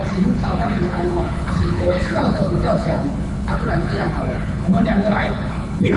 新興公園, Taipei City, Taiwan - Glove puppetry
3 November 2012, ~20:00